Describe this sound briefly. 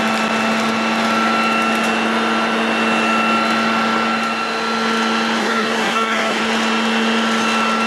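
Garden Gear 1800 W electric push leaf vacuum running steadily in vacuum mode, sucking straw up off artificial grass. Its motor keeps up a steady hum and whine over a dense rush of air.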